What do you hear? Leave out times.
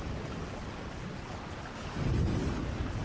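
Steady rain with thunder rumbling several times.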